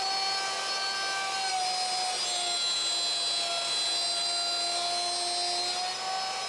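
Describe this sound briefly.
Router in a router table cutting a pine board, its motor whine dipping in pitch under load and recovering.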